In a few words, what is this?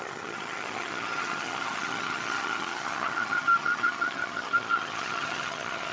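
chirping call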